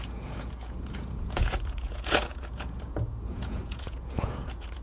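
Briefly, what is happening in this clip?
Foil wrappers of Bowman Draft jumbo trading-card packs being torn open and crinkled.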